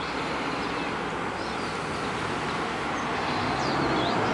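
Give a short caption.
Small birds chirping in short scattered calls over a steady background hiss.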